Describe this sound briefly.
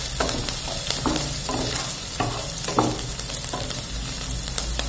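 Chopped onions, green chillies and peanuts frying in a little oil in a nonstick pan, a steady sizzle, while a wooden spatula stirs and scrapes the pan in frequent short strokes: the tempering (tadka) stage of bread upma.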